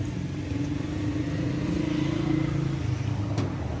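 An engine running steadily: a low, even hum, with a single click about three and a half seconds in.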